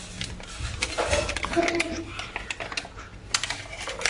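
Light clicking and crinkling of a plastic sachet of instant yeast as it is torn open and emptied over a glass mixing bowl. The clicks come in an irregular run and grow busier near the end.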